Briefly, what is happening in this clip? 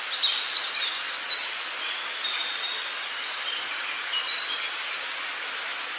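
Several small songbirds chirping and singing in short, varied phrases over a steady hiss.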